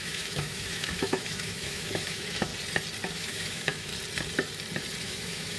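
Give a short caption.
Chopped garlic and red onion sizzling in hot oil in a stainless steel pot. A wooden spatula stirs them, knocking against the pot at irregular intervals.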